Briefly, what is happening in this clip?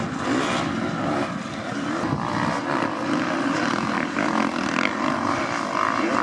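Motocross dirt bike engines running hard on the track, revving up and down as the riders race past.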